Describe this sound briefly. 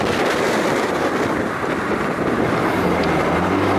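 Mercedes-Benz 190SL roadster on the move.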